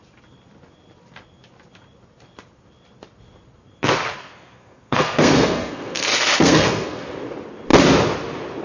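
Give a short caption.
A 37-shot consumer firework barrage cake firing.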